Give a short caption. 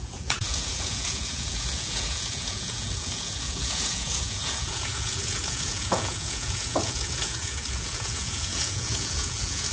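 Raw minced-meat kebabs sizzling as they fry in a preheated nonstick pan.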